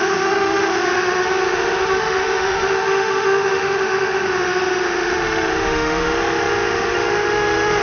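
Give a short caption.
FPV quadcopter's electric motors and propellers whining steadily, the pitch dipping and rising again a few times as the throttle changes.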